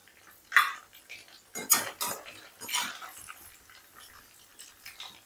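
A few brief metal clinks and scrapes of a slotted steel spoon against a metal kadhai while fried meat pieces are scooped out, spread over the first half, then only faint small sounds.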